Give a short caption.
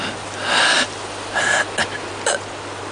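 A man's short pained grunts and sharp breaths in a few separate bursts.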